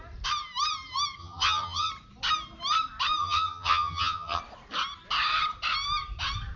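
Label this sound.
dog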